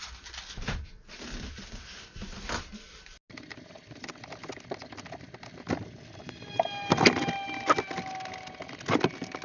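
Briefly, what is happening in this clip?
Hand sanding of a wooden boat's mahogany cabinside with a sanding sponge.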